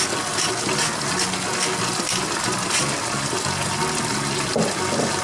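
Chopped vegetables sizzling in oil and a little water in a frying pan over a gas flame, with scattered crackles. A single short knock about four and a half seconds in.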